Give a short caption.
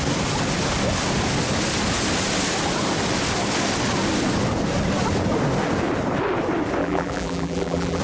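Small motorboat running fast across choppy sea: a steady rush of engine, wind and water against the hull.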